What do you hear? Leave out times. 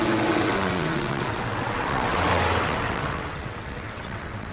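Cars passing close by on a road.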